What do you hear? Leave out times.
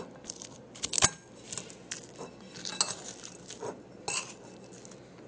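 Close-up eating utensil clicking and scraping against a dish while digging into a taco bowl.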